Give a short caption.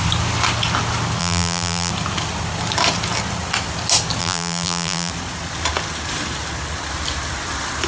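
Cutlery clicking and tapping on a plate as grilled meat is cut, with light chewing, over a low steady hum.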